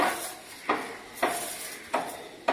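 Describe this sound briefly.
Grass broom sweeping dust and dry leaves across a concrete driveway into a plastic dustpan.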